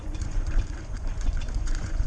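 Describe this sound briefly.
A Lime rental bike being ridden over a rough park path: a steady rumble from the tyres and wind on the microphone, with frequent small rattles and clicks as the bike goes over bumps, and a faint steady hum underneath.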